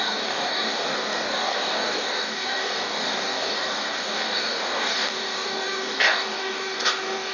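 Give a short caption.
TIG welding arc on steel tubing, a steady hiss with a faint steady tone, tack-welding a bearing onto the flap torque tube.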